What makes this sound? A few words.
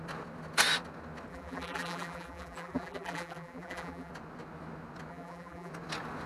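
ratchet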